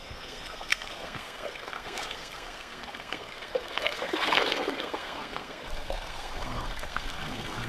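Shallow river water flowing and rippling, with a few faint clicks, a short splash about four and a half seconds in, and the water noise growing louder about six seconds in.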